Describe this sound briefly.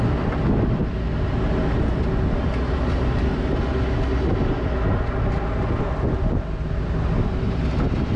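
Pickup truck engine running at a low, even speed as the truck rolls slowly over the sand, a steady drone heard from inside the cab.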